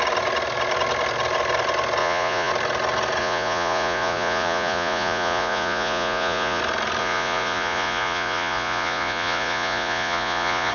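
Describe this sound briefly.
Doll & Co 348/5 toy steam engine: a few light clicks.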